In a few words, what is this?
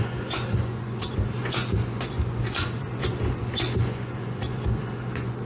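meat tenderizer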